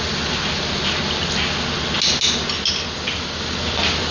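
Chicken cooking in a wok over a gas flame, a steady low hiss, with a few sharp metal taps of a utensil against the wok a couple of seconds in.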